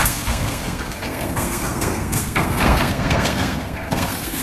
Sound effects > Objects / House appliances
Junkyard Foley and FX Percs (Metal, Clanks, Scrapes, Bangs, Scrap, and Machines) 206
Bash, dumpster, Robotic, waste